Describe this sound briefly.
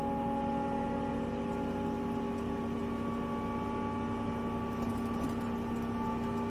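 Excavator's diesel engine running steadily as the machine drives along a road, heard from inside the cab: a constant hum of several tones that drift slowly up and down in pitch.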